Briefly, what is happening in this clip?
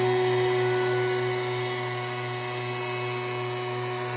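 DeWalt DW735 two-speed thickness planer running with a steady whine from its 15-amp motor and three-knife cutterhead while a pine board feeds through.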